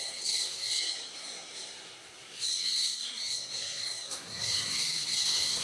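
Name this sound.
bird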